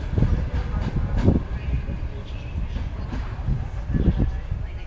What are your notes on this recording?
Simple dictophone. Train wheels sound and wind sound.